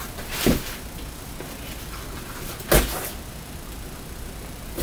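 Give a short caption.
Light handling noise of rifle accessories and packaging being taken from a cardboard box: scattered short knocks, clicks and rustles over a quiet room.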